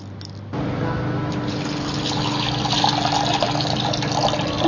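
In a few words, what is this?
water pouring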